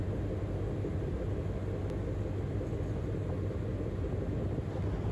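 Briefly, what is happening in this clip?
The cruise ship Marella Explorer's engines running as it manoeuvres close alongside the quay.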